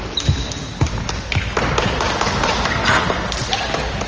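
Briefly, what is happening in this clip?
Table tennis balls clicking on tables and bats, a scatter of sharp, irregular knocks from several games at once.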